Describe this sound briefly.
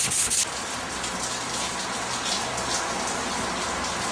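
Sandpaper rubbing down the painted bonnet of a Ford Capri by hand in quick, even back-and-forth strokes.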